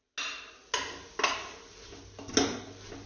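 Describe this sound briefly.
A metal ladle stirring bathua leaves into tomato masala in a pressure cooker, knocking and scraping against the pot.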